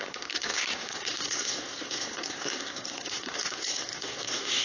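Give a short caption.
A sheet of origami paper crinkling and rustling as hands fold and crease it, in irregular crackles.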